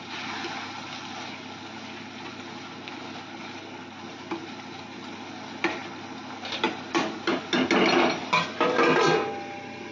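Ladle scraping in a steel kadhai of paneer gravy over a steady faint hiss, then, from about five and a half seconds in, a run of sharp metal knocks and clatter as the ladle and a steel lid strike the kadhai while it is covered.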